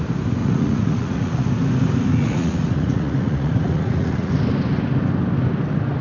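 Steady rumble of road traffic on a city street.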